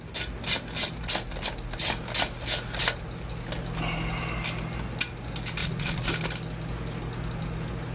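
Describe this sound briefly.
Metal hand tools and small engine parts clinking and rattling against a two-stroke chainsaw engine as it is worked on by hand.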